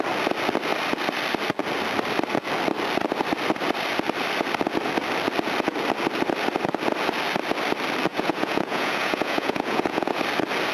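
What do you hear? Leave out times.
Aerial fireworks display in a dense, unbroken barrage: shells launching and bursting in quick succession, the bangs and crackle overlapping with no pause.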